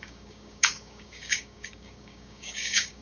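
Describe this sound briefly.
Carving knife slicing shavings off the back of a cherry-wood ladle bowl, cut after cut, hitting the high spots to even it out.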